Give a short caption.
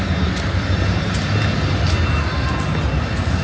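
Steady low rumble of city road traffic, with a few faint scattered clicks.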